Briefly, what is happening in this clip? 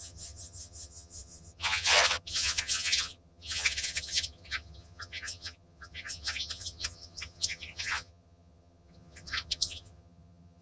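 Makeup being crushed and scraped with a tool: clusters of short, gritty crunching strokes.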